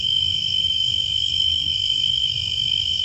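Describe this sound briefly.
Steady chorus of insects: a continuous high-pitched trill that holds level throughout.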